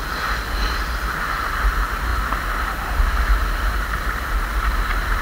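Skis sliding over snow, a steady scraping hiss, with wind rumbling on the microphone.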